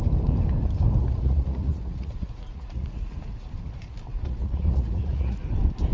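Outdoor wind rumble on the microphone, with footsteps on stone steps and indistinct voices, easing a little in the middle.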